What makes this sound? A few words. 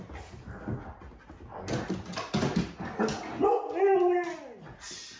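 dog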